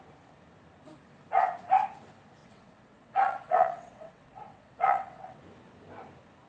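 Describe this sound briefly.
Old English Bulldog barking in short bouts of two or three barks with pauses between, about a dozen barks in all.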